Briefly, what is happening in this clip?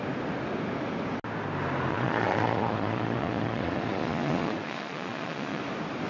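Steady wash of breaking ocean surf with wind on the microphone.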